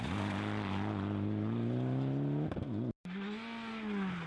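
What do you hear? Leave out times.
Rally car engines passing one after another.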